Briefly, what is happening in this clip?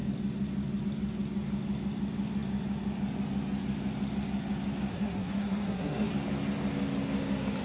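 Jeep Wrangler engine running at a steady low idle with an even, fast pulse as the Jeep crawls slowly up a rutted dirt trail.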